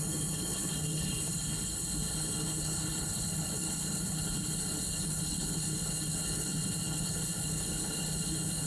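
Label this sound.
ultrasonic cleaner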